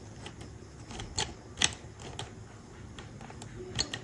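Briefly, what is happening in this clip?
Backpack being handled: irregular sharp clicks and knocks from its fittings.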